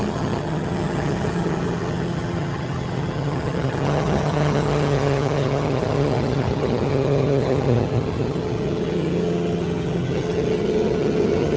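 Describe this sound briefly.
Sport motorcycle engine heard onboard at speed, revving up through the gears and falling back again and again as it accelerates and slows for corners.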